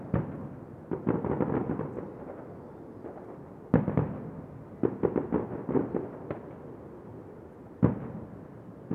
Montreuil, France - Sound of Fireworks on Bastille Day
Commemoration of the Bastille Day in Paris, 2016.
Sound of fireworks heard in Montreuil.
Zoom H4n
13 July, 23:59